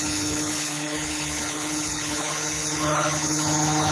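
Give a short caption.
Handheld electric sander-polisher with a sanding pad running steadily with a constant motor hum, its pad rubbing over body filler on a car's steel quarter panel as the filler spots are sanded smooth.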